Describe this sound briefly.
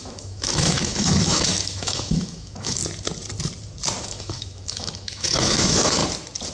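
Plastic shrink wrap being torn and crinkled off a cardboard engine carton, and the carton opened, in irregular bursts of rustling and tearing.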